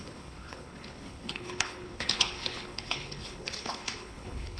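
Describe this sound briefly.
Quick, irregular clicks and crackles of a plastic bottle being handled.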